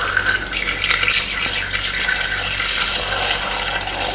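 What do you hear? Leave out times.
Water poured from a plastic measuring jug into a Thermomix TM6 mixing bowl.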